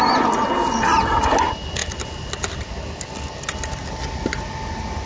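Electric RC car running, heard from its onboard camera as a steady motor whine over rolling noise, cutting off about one and a half seconds in. Then quiet with a few scattered light clicks.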